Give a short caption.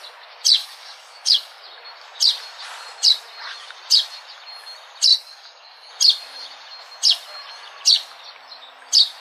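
A sparrow chirping over and over.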